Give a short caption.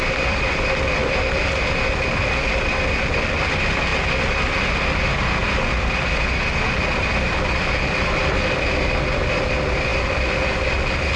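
Steady rumble and drone inside a passenger vehicle's cabin, heaviest in the low end, with a faint steady high tone running over it.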